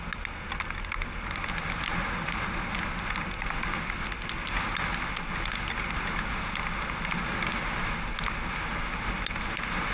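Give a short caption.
BMW F800GS motorcycle riding on a wet gravel track, heard through a helmet-mounted camera: a steady rush of wind and tyre noise with frequent sharp ticks.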